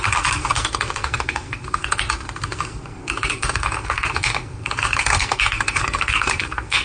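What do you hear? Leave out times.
Typing on a Keychron Q11 split mechanical keyboard: fast runs of keystrokes.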